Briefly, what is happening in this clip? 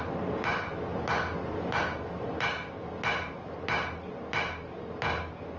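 Hand hammer striking a red-hot wrought-iron and steel knife blade on an anvil.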